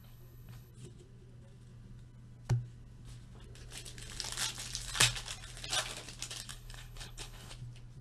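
A trading-card pack wrapper being torn open and crinkled: a stretch of tearing and crackling from about four to six and a half seconds in, after a single sharp tap about two seconds in. A low steady hum runs underneath.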